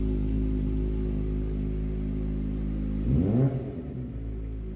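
Kawasaki ZX25R's 250 cc inline-four engine idling through an Akrapovic carbon slip-on exhaust, then blipped once about three seconds in, the revs rising sharply and dropping back to idle.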